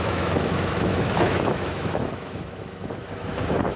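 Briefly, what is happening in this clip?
A road vehicle running steadily while travelling, with frequent rattles and knocks from the ride.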